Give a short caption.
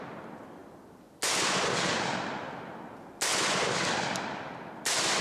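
A Derya Lion Trap semi-automatic 12-gauge shotgun firing 3-inch, 1¾-ounce Rio magnum shells through its high-pressure piston.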